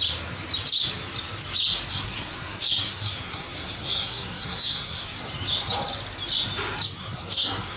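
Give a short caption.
A flock of house sparrows chirping.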